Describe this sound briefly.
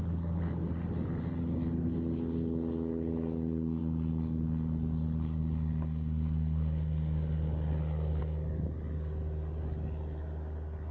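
Cessna 172's piston engine and propeller at full takeoff power as it rolls, lifts off and climbs away.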